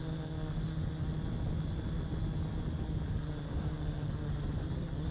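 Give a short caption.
A hexacopter's six brushless motors and 11x5.5 propellers running in flight, a loud steady hum with a high whine above it, heard from a camera mounted on the craft.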